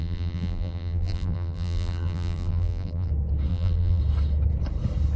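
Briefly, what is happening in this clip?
Chewing a mouthful of burger with crispy onions and candied bacon.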